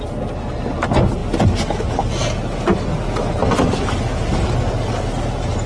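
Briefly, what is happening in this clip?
Wind on the microphone: a steady low rumble broken by several short thumps and knocks from gusts.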